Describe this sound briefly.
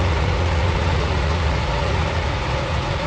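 Freshly built 416-cubic-inch LME iron-block V8 in a Cadillac CT5-V Blackwing, running on its first start-up.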